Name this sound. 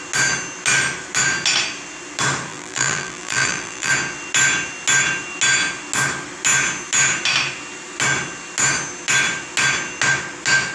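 hammer on anvil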